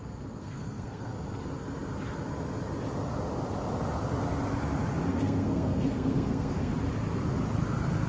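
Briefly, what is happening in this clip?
A steady high-pitched insect buzz.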